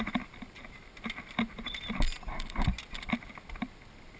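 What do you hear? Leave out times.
Irregular knocks, scrapes and clinks of a climber's gloved hands and boots on granite and on a fixed steel chain, picked up close by a body-worn camera.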